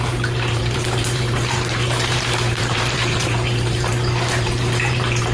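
Plastic packaging crinkling and rustling in short irregular crackles as a wrapped item is handled and opened, over a steady low hum and hiss.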